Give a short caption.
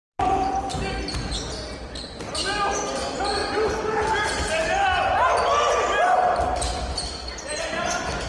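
Live sound of an indoor basketball game: many crowd voices calling and shouting over a basketball bouncing on the court, echoing in a large hall.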